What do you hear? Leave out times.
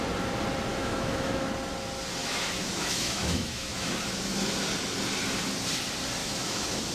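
Toshiba BTD13 CNC horizontal boring mill in operation: a steady hissing machine noise.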